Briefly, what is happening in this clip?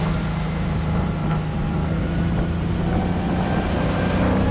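Outboard motor driving a small fishing boat along, with wind buffeting the microphone.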